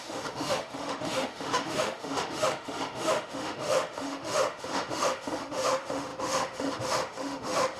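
Hand panel saw cutting dry wood in a steady, even rhythm of back-and-forth strokes.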